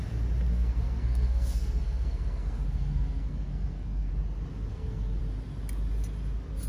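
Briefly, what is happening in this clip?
Steady low background rumble.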